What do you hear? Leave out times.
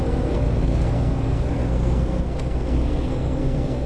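Airport apron shuttle bus driving, heard from inside the crowded passenger cabin: a steady low engine rumble whose tone rises and falls a little.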